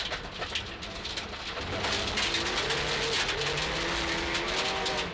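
Mitsubishi Lancer Evolution IX rally car's turbocharged four-cylinder engine heard from inside the cabin on gravel. About one and a half seconds in it gets louder and climbs in pitch under hard acceleration, with a short break near the end at a gear change. Throughout, loose stones and gravel clatter against the underbody.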